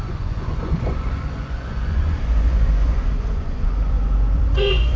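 Low rumble of a car creeping along at walking pace, heard from inside the cabin, growing heavier about two seconds in. Near the end comes one short horn beep.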